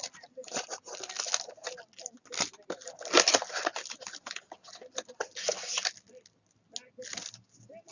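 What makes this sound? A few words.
foil wrapper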